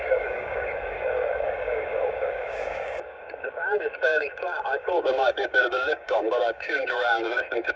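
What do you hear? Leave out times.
A man's voice received over 2 m SSB from the Yaesu FT-817's speaker: thin, narrow-band, hissy speech that is hard to make out.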